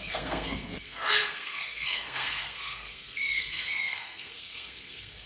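Short hissing squirts from a trigger spray bottle about a second and a half and one and a half seconds in. These are followed by a galah cockatoo's harsh screech a little past halfway.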